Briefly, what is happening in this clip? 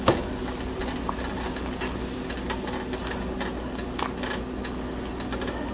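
Pot of greens simmering in water, giving faint scattered ticks and pops over a steady low hum.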